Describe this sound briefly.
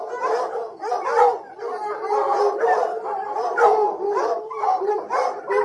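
Dogs barking in quick, overlapping barks.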